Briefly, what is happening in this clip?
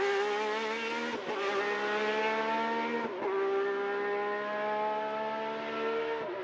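Ferrari Formula One car engines revving very high: the pitch climbs and drops sharply at each upshift as a car pulls away. After a short lull the pitch swings down and back up as cars brake into and accelerate out of corners.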